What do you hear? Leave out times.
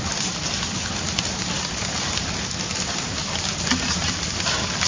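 Rustling and crackling of undergrowth and dry leaf litter as monkeys move and forage, with many small scattered clicks.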